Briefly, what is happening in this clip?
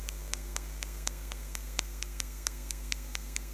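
Fingernails tapping on the touch screen of an old LG phone while texting.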